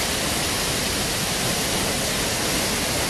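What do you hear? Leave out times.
Rain-swollen mountain stream in flood, white water rushing and churning over rock in a steady, dense rush.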